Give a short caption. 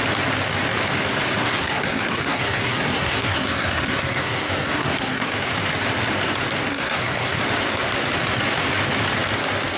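HO scale model freight train rolling past: the hopper cars' small wheels clicking and rattling over the track in a fast, even stream, swelling and easing slightly as the cars go by.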